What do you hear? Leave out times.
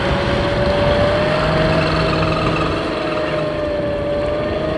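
Tracked armoured vehicles driving. First a modified M113 carrier runs with an engine whine that rises steadily in pitch.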